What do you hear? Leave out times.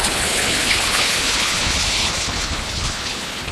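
A vehicle passing on a snowy street.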